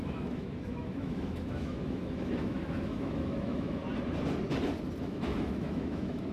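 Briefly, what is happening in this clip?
Interior of an Oka 81-760/761 metro train pulling away and gathering speed.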